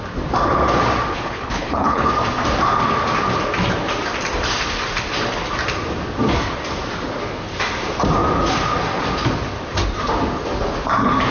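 Bowling center noise: bowling balls rolling down the lanes with a low rumble, a high steady tone that comes and goes, and a few sharp knocks of balls striking pins in the second half.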